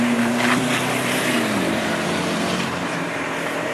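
A motor vehicle's engine running close by, a steady hum whose pitch slides down about one and a half seconds in.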